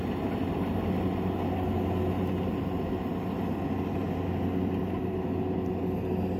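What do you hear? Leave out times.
Kubota DC-70 combine harvester's diesel engine running steadily under harvesting load, a constant low hum that slowly fades as the machine moves away.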